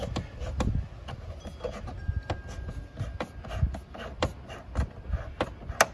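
Screwdriver tightening a worm-gear hose clamp on a rubber air-intake tube: a string of irregular sharp clicks over low handling rumble.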